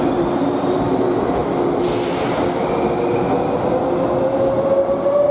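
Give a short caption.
Izukyu 2100 series electric train pulling out of the station.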